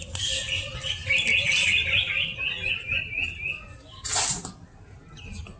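A bird singing a quick series of repeated chirps that step slightly down in pitch over about four seconds. This is followed by one short, loud noisy burst.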